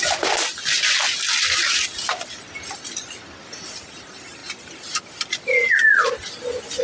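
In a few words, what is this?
dove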